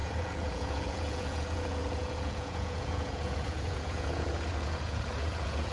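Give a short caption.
SunStar industrial sewing machine running continuously at speed, its needle stitching rapidly through satin during freehand machine embroidery.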